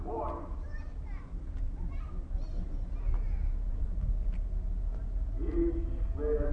Russland, Stalingrad Mamaew Kurgan 2
Volgograd Oblast, Russia